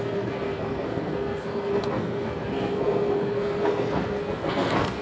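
JR 719 series electric train running, heard from inside the motor car: steady running noise with a held hum that stops about four and a half seconds in, and a few knocks of the wheels near the end.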